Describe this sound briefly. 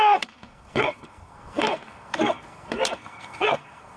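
Dane axe and sword striking a round wooden shield.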